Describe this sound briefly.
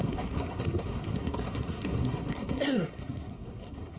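Heavy rain on a car, heard from inside the cabin as a steady wash of noise over a low rumble.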